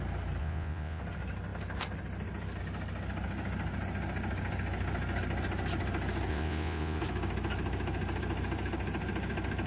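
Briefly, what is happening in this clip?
Powertrac diesel tractor engines running steadily under load as the tractors pull through deep mud.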